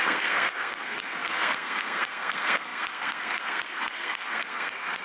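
Audience applause, dense at first and thinning as it goes on, with one person clapping close to the microphone at a steady four or so claps a second.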